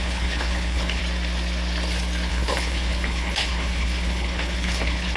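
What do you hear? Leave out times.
A wooden spoon stirring chopped carrot, onion and celery in a stainless steel saucepan.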